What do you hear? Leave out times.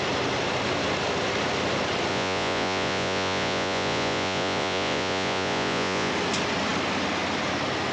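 1984 Ford F-150's carbureted 302 V8 running steadily soon after its first start in years.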